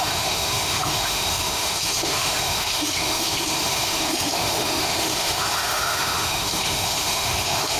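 Kitchen tap running in a steady stream into a sink while raw chicken pieces are rinsed under it, with small splashes as the pieces are turned in the hands.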